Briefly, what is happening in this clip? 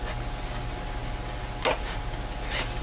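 Small craft scissors fussy cutting around a printed paper image: faint, scattered snips over a steady low hum.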